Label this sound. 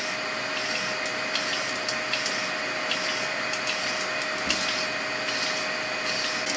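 3D printer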